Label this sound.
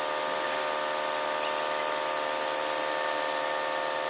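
forklift alarm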